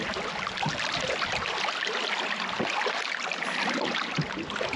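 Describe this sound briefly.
Small waves lapping and splashing against a pebbly lakeshore, a steady wash broken by many small, irregular splashes.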